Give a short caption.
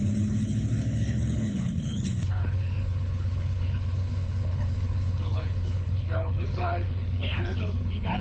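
A rock-crawling Jeep's engine revving up and down as it climbs slickrock, its pitch rising and falling in slow swells.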